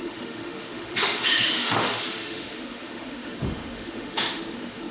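High-frequency blister welding and cutting machine cycling over a steady hum: a long hiss of air about a second in, a clunk near two seconds, then a low thud and a short sharp hiss near four seconds.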